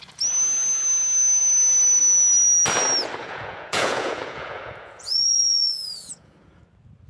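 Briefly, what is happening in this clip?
A long steady blast on a dog-training whistle.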